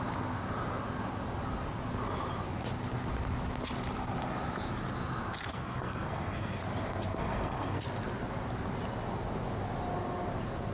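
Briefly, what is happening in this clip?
Insects calling steadily and faintly: a continuous high buzz and a lower chirp that repeats at an even pace. Footsteps on a concrete sidewalk and scattered sharp clicks come through above them.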